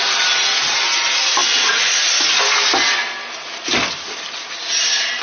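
A cleaver chopping through a whole roast duck in a metal tray: two heavy chops, about three and a half seconds in and again near the end, over a steady hiss.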